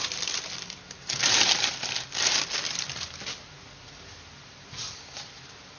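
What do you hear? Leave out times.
Clear plastic bag crinkling and rustling as it is pulled off a cordless orbital sander.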